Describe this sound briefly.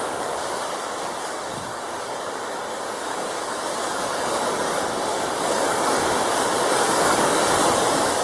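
Sea waves washing, with wind buffeting the microphone.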